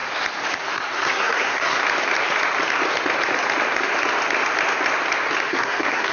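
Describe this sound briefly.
Audience applauding.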